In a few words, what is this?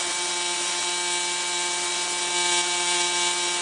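hum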